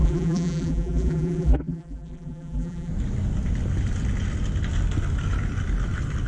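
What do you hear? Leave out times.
Outdoor car-park noise: a steady low rumble.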